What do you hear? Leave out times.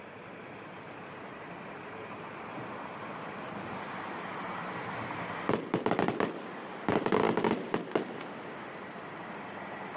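Aerial fireworks bursting.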